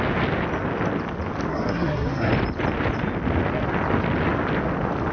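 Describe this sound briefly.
A loud, steady rush of wind buffeting the microphone.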